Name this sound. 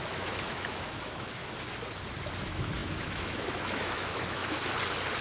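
wind and water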